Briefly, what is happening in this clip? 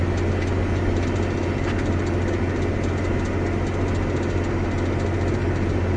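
Tractor engine running steadily under load while pulling an air drill, heard from inside the cab as a constant low drone.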